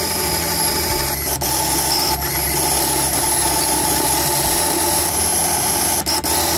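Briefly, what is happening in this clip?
Drill press running with a steady whine while a twist bit drills out the pinned pivot of a Leatherman Squirt PS4 multitool, grinding into the metal pin. The sound breaks off briefly several times.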